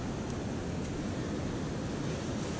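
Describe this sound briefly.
Ocean surf washing in, mixed with steady wind noise buffeting the microphone.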